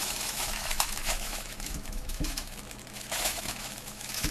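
Thin clear cellophane wrapper crinkling as it is handled and pulled open by hand, with a few louder crackles about a second in and again past three seconds.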